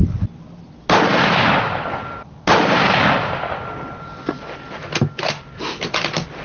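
Two rifle shots from a CZ 600 Trail in .223 Remington firing Federal 55-grain ammunition, about a second and a half apart, each with a long echoing tail. A few short sharp clicks follow near the end.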